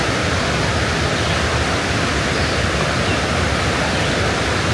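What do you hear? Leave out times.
Steady rush of the Cuyahoga River's flowing water below Gorge Dam, an even unbroken hiss.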